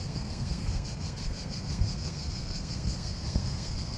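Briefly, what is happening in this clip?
A steady, high-pitched insect chorus trilling continuously in pine woodland, over a low rumble.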